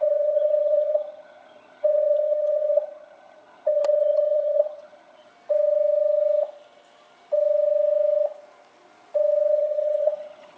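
Railway platform warning alarm beeping at an even, steady pitch, about one beep every second and three quarters, each held nearly a second, six times over: the signal that a non-stopping train is about to pass through the station.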